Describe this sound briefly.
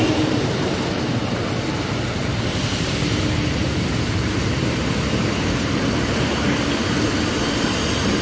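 A bus's engine running as it drives past.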